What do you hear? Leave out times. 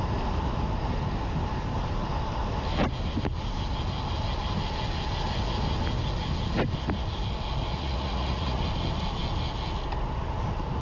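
Wind rushing over the camera microphone and tyre rumble from a carbon road bike rolling at around 40 km/h, steady and loud, with a few sharp knocks scattered through.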